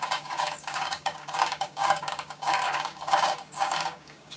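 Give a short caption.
Irregular light clicks and rustles of hands handling a plastic car spoiler and feeding its wiring through a rubber grommet and a drilled hole in the trunk lid.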